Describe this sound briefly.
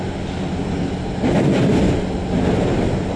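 Running noise heard inside an SMRT C151 metro car on the move: a steady rumble of wheels on rail.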